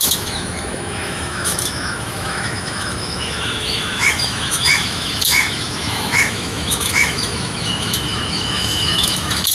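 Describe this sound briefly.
Pedal-driven piston water pump being worked, with a few sharp clicks scattered through.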